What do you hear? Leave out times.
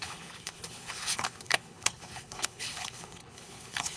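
Hands working yarn through a knitted sweater cuff while seaming it by hand: irregular light clicks and rustles, a dozen or so, over a low steady hum.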